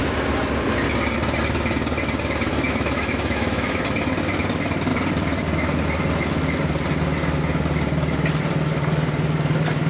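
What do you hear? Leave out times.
Diesel locomotive engine running steadily.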